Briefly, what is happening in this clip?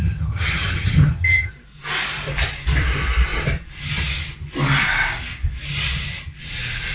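Home lat pulldown machine worked in repeated reps.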